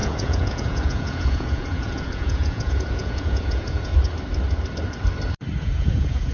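Diesel locomotives rumbling as they move off through the yard, with a faint steady whine and light regular clicking. The sound breaks off abruptly about three quarters through and the low rumble carries on.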